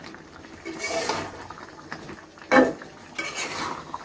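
Metal spatula scraping and knocking against a pan while a wet mix of chicken, carrots and tomatoes is stirred. A few scraping strokes, with one sharper, louder knock nearly three seconds in.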